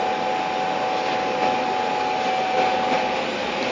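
Steady machine noise, a constant airy drone with a fixed mid-pitched whine running through it, like a fan or blower.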